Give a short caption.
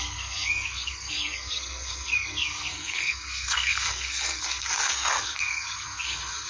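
A flock of birds calling with many short, repeated chirps, agitated calls of birds mobbing a small drone.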